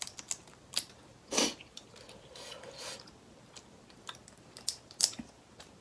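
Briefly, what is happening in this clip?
Shrimp shells being cracked and peeled apart by hand and bitten, a string of sharp clicks and snaps, with wet chewing and smacking in between.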